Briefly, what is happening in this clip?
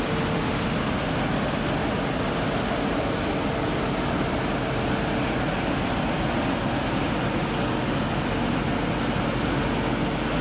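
Truck-mounted street sweeper on a Mercedes Arocs 1833 chassis at work: its engine and suction system run with a steady whine, while the rotating brushes scrub the paving and the water jets hiss.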